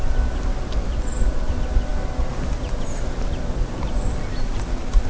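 Open-air mountainside ambience: an uneven low rumble of wind on the microphone, with faint short high bird chirps every second or so.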